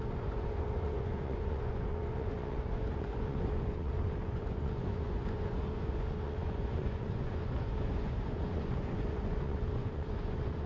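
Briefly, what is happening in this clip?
A 2022 Yamaha Zuma 125 scooter's single-cylinder four-stroke engine runs steadily at cruising speed with a constant whine, over a low rumble of wind on the microphone.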